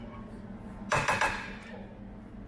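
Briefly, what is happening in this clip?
Jaw puller being tightened by hand with a ratchet to pull a bearing off a power divider input shaft.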